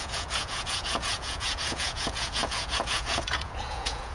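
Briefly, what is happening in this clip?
Fiskars pruning saw cutting through a bark-covered wooden pole in quick, even back-and-forth strokes.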